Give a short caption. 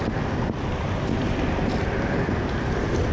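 Wind buffeting the camera microphone: a steady low rumble with a few faint clicks.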